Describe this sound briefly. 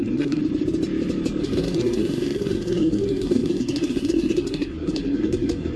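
Maico 700's big single-cylinder two-stroke engine running at low, fairly steady revs as the dirt bike is ridden slowly along singletrack, with a couple of brief dips in the throttle.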